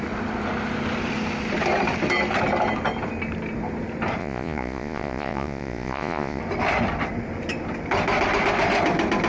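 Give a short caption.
Caterpillar 320D excavator's diesel engine running with a few irregular louder bursts.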